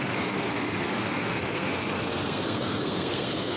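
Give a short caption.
Steady rush of water pouring over the steps of a low river dam.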